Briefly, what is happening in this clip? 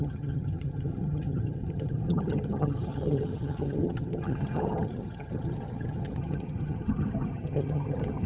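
Underwater recording of scuba diving: a continuous low rumbling wash of water.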